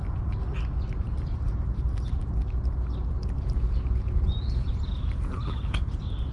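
Cat licking a paste treat from a squeeze tube held right at the microphone: soft, irregular wet licking clicks over a steady low rumble.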